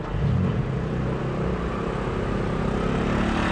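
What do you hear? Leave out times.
Supercar engines accelerating away through city traffic over steady street noise.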